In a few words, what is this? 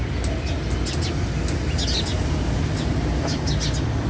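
traffic and birds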